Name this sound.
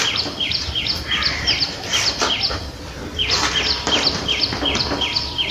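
bird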